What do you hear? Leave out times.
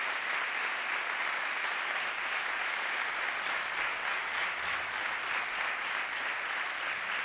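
Audience applauding steadily, one long, unbroken round of clapping.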